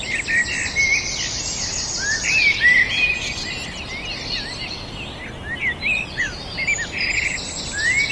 Vallée des Traouiero, Trégastel, France - Blackbirds, Evenings birds in the valley [Valley Traouïero]
Début de soirée. Le chant des oiseaux résonnent dans la clairière de la vallée. Merles.
Early evening. The birds singing resound in the clearing of the valley. Blackbirds.
April 2019.
Bretagne, France métropolitaine, France, 22 April 2019